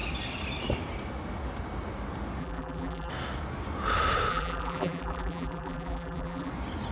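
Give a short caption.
Scattered bird chirps over a steady low background rumble.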